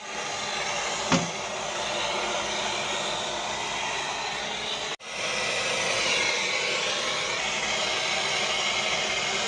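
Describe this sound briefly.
Brazing torch flame hissing steadily at a copper discharge-line joint on a scroll compressor being brazed with 45% silver rod.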